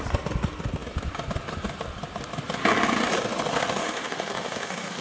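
Street noise with scattered clicks. About three seconds in, a sudden loud, rough rolling noise starts and slowly fades: skateboard wheels rolling over concrete pavement.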